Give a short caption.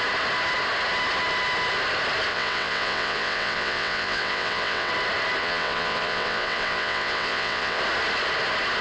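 Radio static from a radio tuned between stations.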